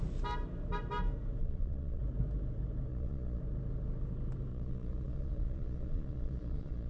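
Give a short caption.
Skoda Fabia II's 1.6-litre four-cylinder common-rail TDI diesel heard from inside the cabin, running at low speed in stop-and-go traffic.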